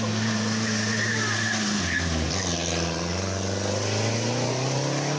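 Small rally hatchback's engine pulling through a hairpin at low revs, then revving up and rising steadily in pitch as it accelerates away uphill, with a brief break about two seconds in.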